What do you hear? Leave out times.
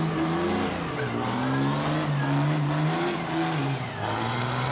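1949 Ford F1 pickup's twin-turbo diesel engine revving hard during a burnout.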